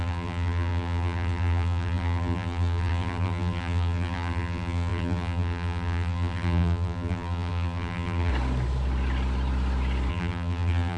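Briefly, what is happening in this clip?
Boat engine running at a steady speed while under way, with the rushing hiss of water churned up in the wake.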